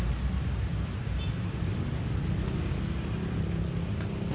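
Steady low rumble of road traffic passing.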